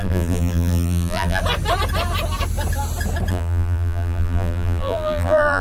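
Steady low rumble of a small truck driving along, heard from its open back tray, with people's voices calling out over it, loudest near the end.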